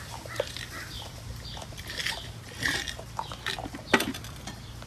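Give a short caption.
A Border Collie puppy crunching and gnawing an ice cube: irregular small crunches and clicks of ice against teeth and paving.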